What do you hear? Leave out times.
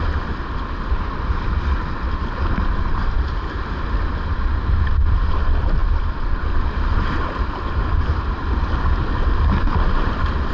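Whitewater rapids rushing around a kayak, with the paddle splashing in the water and a low rumble of wind on the microphone.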